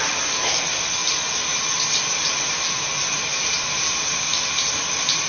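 Bathtub tap running steadily into the tub, an even hiss of water, with a few faint splashes.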